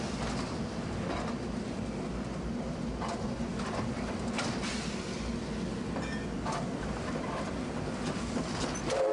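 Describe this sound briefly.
Steam locomotive hauling loaded clay wagons, heard from on board.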